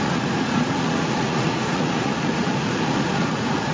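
Cessna 172's piston engine and propeller running with a steady drone, heard from inside the cockpit.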